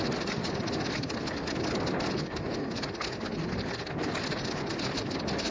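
Mountain bike riding fast along a dirt forest trail: a continuous rough, crackling rumble of tyres on dirt and leaf litter, with many small rattles and knocks from the bike over bumps.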